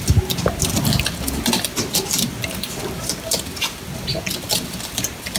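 Gouldian finches pecking and husking seed from a millet spray on newspaper: many quick, irregular small clicks of beaks on seed and paper.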